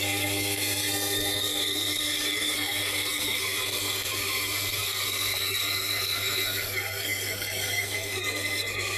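Electric wet grinder running with a steady motor hum while a steel knife blade is drawn along its 400-grit wheel: a high grinding hiss with a whine that drifts slowly up and down in pitch as the blade moves along the stone.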